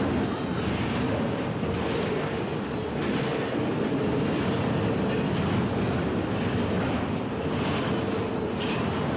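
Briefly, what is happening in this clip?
Double-stack intermodal freight train rolling past: a loud, steady rumble of steel wheels on rail, with frequent clicks as the wheels pass over the rail joints.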